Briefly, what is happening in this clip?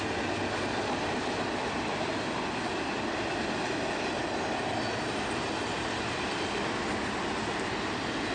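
Intermodal freight train of double-stack container and trailer cars rolling past on the rails, a steady loud rumble and rattle of wheels.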